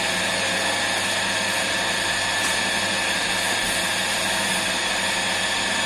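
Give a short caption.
Commercial spiral dough mixer turning flour in its steel bowl.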